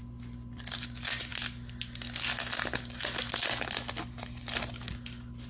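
A foil Yu-Gi-Oh booster pack wrapper being torn open and crinkled, crackling in a busy run from about half a second in until about four seconds in, over a steady low electrical hum.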